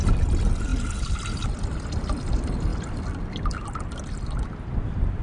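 Water running from a brass spigot through a short hose into a saucepan, filling it. Near the end the flow stops and there is one sharp knock.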